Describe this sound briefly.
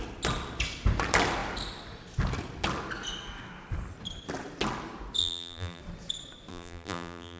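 A squash rally: the ball smacks off the rackets and the walls of a glass court in quick, irregular succession, each hit echoing in the hall. Short high squeaks of court shoes on the wooden floor come between the hits.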